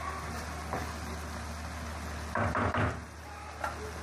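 A cooking spatula knocked three times in quick succession against the rim of a kadai, about two and a half seconds in, with a couple of lighter single taps around them.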